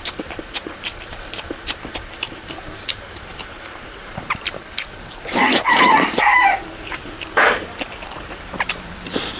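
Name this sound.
chicken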